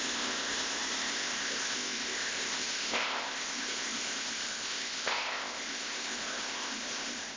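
Steam locomotive hissing steadily as steam escapes from its side, swelling briefly louder three times. The hiss falls away near the end.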